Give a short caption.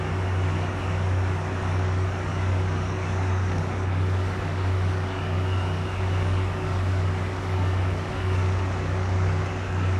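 A motor running steadily.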